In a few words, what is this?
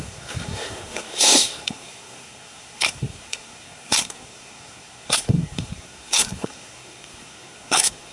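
ferro rod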